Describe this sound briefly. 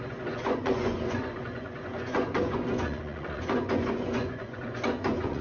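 A machine running with a steady hum, over which thin plastic bags crackle sharply again and again as rubber drum bushes are packed into them by hand.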